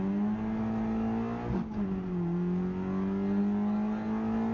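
Citroen Xsara VTS rally car's four-cylinder engine under hard acceleration, heard from inside the cabin: the revs climb, drop sharply at an upshift about two seconds in, then climb again in the next gear.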